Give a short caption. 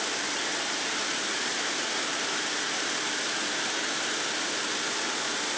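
Multi-blade granite block cutter's circular saw blades cutting through a granite block under a cooling water spray: a steady, unchanging hiss of blade and water with a faint low hum underneath.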